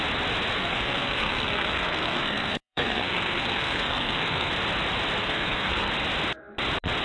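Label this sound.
static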